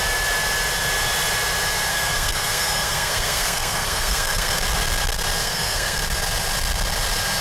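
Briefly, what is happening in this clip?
Hawker Siddeley Nimrod MR2's Rolls-Royce Spey Mk 250 turbofans running on the ground: a loud jet roar with a high compressor whine.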